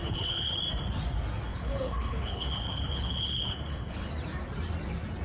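Outdoor ambience: a steady low rumble, with two high-pitched calls from a small animal. The first is short, near the start, and the second, longer one comes about two and a half seconds in.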